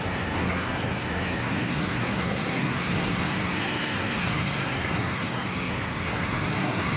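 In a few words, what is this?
aquarium filter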